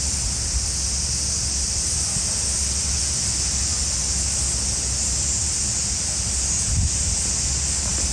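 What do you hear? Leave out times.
Steady outdoor ambience: an even high hiss over a low rumble.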